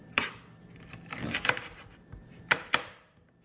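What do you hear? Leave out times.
Chef's knife chopping green onions on a wooden cutting board.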